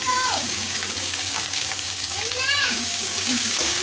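Sliced onions sizzling in hot oil in an iron kadhai, with a few clicks and scrapes of a spatula stirring them. A short high call rises and falls in pitch about two and a half seconds in.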